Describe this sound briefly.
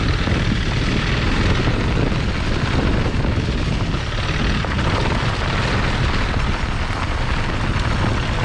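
Piaggio MP3 500 three-wheel maxi scooter riding on a dirt road, heard from a camera mounted low between its two front wheels: tyres on dirt and gravel with wind on the microphone, a steady loud noise.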